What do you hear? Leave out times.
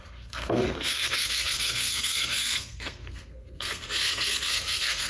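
Sandpaper on a plain wooden sign board, rubbed by hand in quick back-and-forth strokes.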